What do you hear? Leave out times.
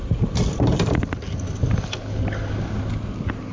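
Wind buffeting the microphone.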